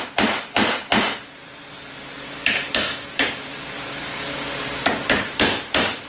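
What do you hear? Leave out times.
Hammer blows on metal during a transfer case teardown.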